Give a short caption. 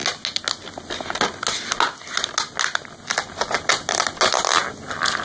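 Packaging on a DVD case being crinkled, scratched and torn open off camera.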